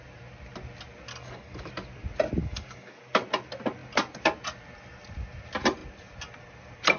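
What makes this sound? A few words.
hand tools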